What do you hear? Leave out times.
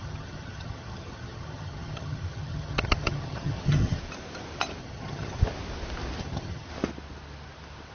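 Light metallic clicks and knocks as a pot gripper and knife work at a stainless steel pot and its lid on a small alcohol stove.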